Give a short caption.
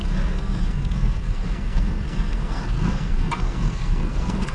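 Wind and road noise rumbling steadily on the microphone of a camera riding along on a road bicycle.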